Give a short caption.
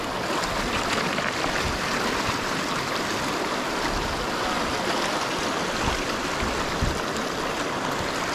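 Fast glacial meltwater stream rushing over rocks and cobbles in a steady, even roar of water.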